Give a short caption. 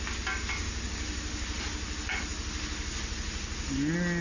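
Wooden spoon stirring diced apples in a stainless steel pan as they cook, knocking lightly against the pan now and then, over a steady low hum.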